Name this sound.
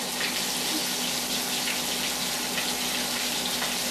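frying steak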